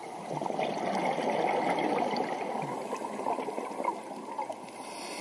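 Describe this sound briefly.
Scuba diver breathing through a regulator, heard underwater.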